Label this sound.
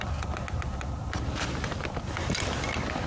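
duck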